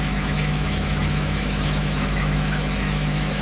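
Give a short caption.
Aquarium air stone bubbling steadily, over the low steady hum of the tank's pump.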